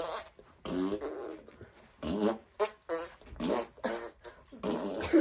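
A run of about ten short, wordless vocal noises in quick succession, each pitched and bending with a breathy rasp.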